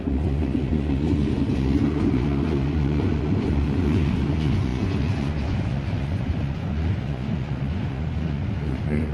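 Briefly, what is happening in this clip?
CSX mixed freight train's cars rolling past, a steady rumble of steel wheels on the rails with a clickety-clack of wheels over rail joints.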